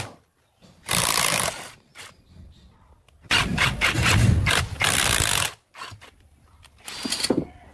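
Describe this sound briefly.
Power impact wrench run in four short bursts.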